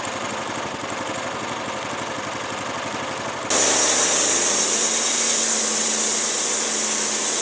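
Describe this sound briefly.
Homemade bandsaw mill's 13 HP engine running steadily.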